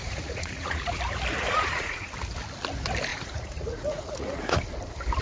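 Calm sea water lapping and murmuring gently at a pebble shore, with a few faint clicks and a light wind rumble on the microphone.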